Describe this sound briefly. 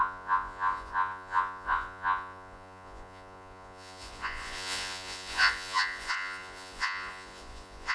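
Turkey yelping.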